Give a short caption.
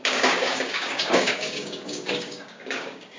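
Water from a plastic water bottle spilling and splashing over a person and onto a tiled shower floor during a failed attempt to gulp the whole bottle down at once.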